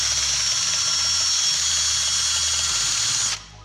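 Handheld power tool running steadily with a high whine, then switched off and cutting out about three and a half seconds in.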